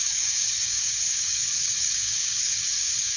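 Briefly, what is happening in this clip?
Air-driven brake bleeding tool hissing steadily as it draws brake fluid at the wheel.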